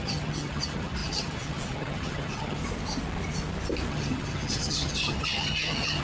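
Pencil scratching on drawing paper in quick, short hatching strokes. It is faint, and louder for a second or two near the end.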